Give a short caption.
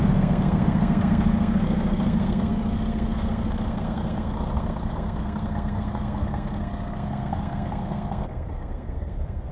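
Mercedes-Benz Actros 4140 tipper truck's diesel engine idling.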